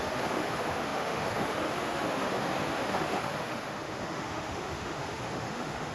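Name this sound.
river rapids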